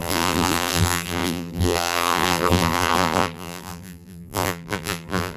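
Costume jewelry being handled: metal chains and beads rustling and clinking as a necklace is pulled out of a tangled pile, with two spells of rustling, a short lull after the middle, then a few separate clicks.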